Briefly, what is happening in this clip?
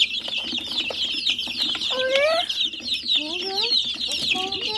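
A brooder full of young chicks peeping nonstop, dozens of short high cheeps overlapping into a constant chorus; the chicks are hungry.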